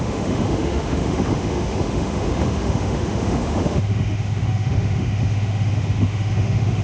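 Boat outboard motor running under way, with heavy wind noise on the microphone. About halfway through it changes to a steadier low engine hum.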